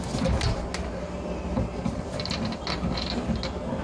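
Irregular clicks and knocks, the loudest about half a second in, over a faint steady low hum.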